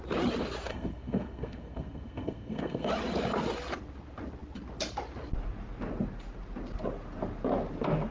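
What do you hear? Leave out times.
Cordless drill-driver backing screws out of a power amplifier's metal rear panel in three short runs, the first winding down in pitch as it stops. Later come scattered knocks and rattles as the loosened panel and a cooling fan are handled.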